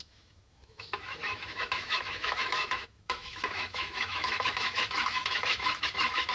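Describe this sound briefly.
A metal spoon stirring and scraping around a ceramic bowl, mixing poppy seed paste into beaten eggs.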